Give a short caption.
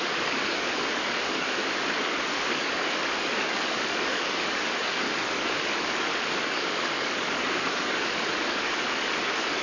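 Mountain river flowing over a shallow gravel bed: a steady, unbroken rush of water.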